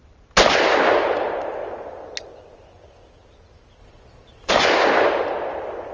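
Two shots from a Lone Wolf Arms Dusk 19 9mm pistol, about four seconds apart, each with a long echoing decay. It is firing 65-grain ARX Inceptor, a very light load, and cycling without trouble. A short sharp tick follows each shot nearly two seconds later.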